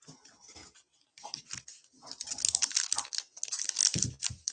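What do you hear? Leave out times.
Foil trading-card pack wrappers rustling and crinkling under gloved hands, with scattered light taps and clicks.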